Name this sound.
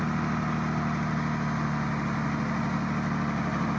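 truck engine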